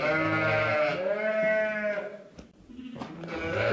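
Sheep bleating in the barn: one long bleat lasting about two seconds, then a shorter, fainter one near the end.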